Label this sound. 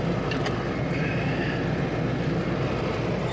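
hammer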